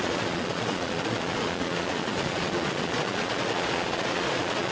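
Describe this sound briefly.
The Reichenbach Falls' mountain torrent rushing over rock cascades into a pool: a loud, steady wash of falling water.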